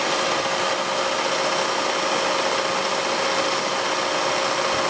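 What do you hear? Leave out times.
SUMMIT radial drill's spindle motor and gear head running steadily, a mechanical hum with a clear steady tone.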